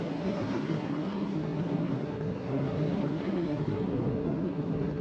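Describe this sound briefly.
Steady rushing of a passenger ferry's churning wake and the wind over the stern rail, with the boat's engines running beneath.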